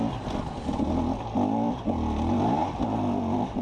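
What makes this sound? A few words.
dirt bike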